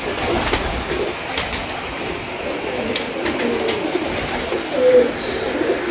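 Domestic pigeons cooing in a wire-mesh loft: low, wavering coos that come thicker in the second half, with a few faint knocks.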